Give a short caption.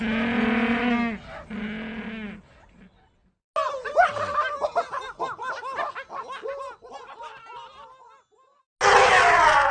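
A string of animal calls.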